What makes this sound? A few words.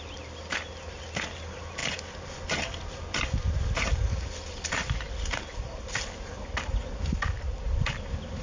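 hoe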